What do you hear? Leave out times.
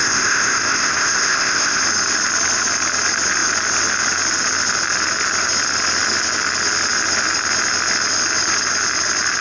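Steady cabin noise of an RV-9A light aircraft in cruise: engine, propeller and airflow heard as an even, unchanging hiss.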